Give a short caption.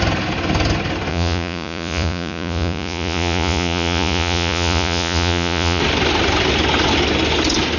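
Swaraj 843 XM tractor diesel engine idling with a steady low hum.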